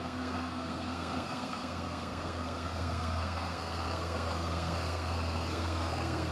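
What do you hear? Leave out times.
Motorboat engines running over wind and waves, with scattered sharp knocks.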